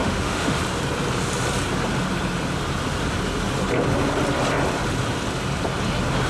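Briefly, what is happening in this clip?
Wind and waves on an offshore boat over a steady low engine hum, with wind buffeting the microphone.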